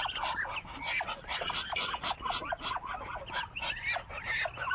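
A flock of ducklings peeping without pause, many short high calls with falling pitch overlapping one another.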